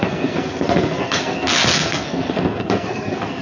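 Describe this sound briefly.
New Year's Eve fireworks going off in large numbers near and far: a continuous rumble of distant bangs and crackle, broken by many sharper, louder bangs. Faint whistles of rising rockets can be heard now and then.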